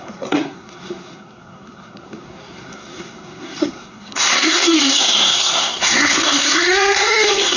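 Electric blade coffee grinder used for spices, run in pulses to grind whole fennel seed, anise seed, black peppercorns and chili flakes. The motor starts suddenly about four seconds in, with a short break about two seconds later. Light clicks from the spices going in and the lid being fitted come first.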